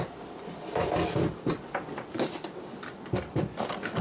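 Knocks and clatters of an IMG Stage Line MPX-204E DJ mixer's metal case being shifted and set down on a cloth-covered bench, with its power cable knocking about. The loudest knocks come just after a second in, with more near the end.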